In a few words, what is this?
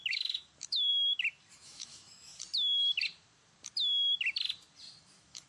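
bird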